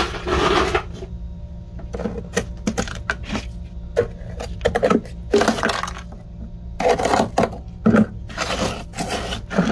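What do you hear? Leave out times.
Frost being scraped and chipped off the inside walls and floor of a freezer with a thin metal tool and gloved fingers: irregular runs of scratchy, crunching strokes with short pauses between them, over a steady faint hum.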